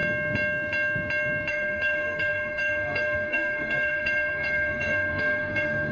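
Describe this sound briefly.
Railroad grade-crossing warning bell ringing in a steady, fast, even rhythm as the signals activate for an oncoming train.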